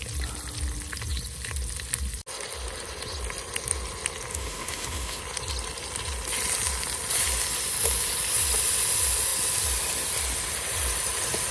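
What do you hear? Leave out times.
Onions and masala frying in oil in a steel pot over a wood fire.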